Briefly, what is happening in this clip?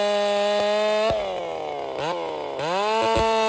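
Ported Partner 5000 two-stroke chainsaw cutting through a log at full throttle, holding a steady high-pitched engine note under load.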